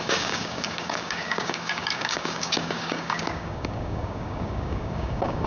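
Tennis play on a hard court: a run of irregular sharp taps and clicks from footsteps and ball contacts, then a change of background and a single loud crack of a racket striking a tennis ball a little after five seconds in.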